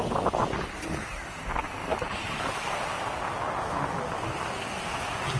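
Strong wind buffeting the microphone over the steady wash of small waves breaking on a sandy beach.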